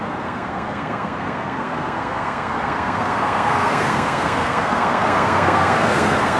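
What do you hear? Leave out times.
Road traffic: cars passing in slow waves of tyre and engine noise.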